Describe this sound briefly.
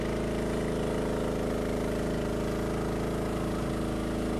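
Karcher 3000 PSI pressure washer's 9 hp Honda gas engine running steadily, with the high-pressure water jet from the spray wand hissing.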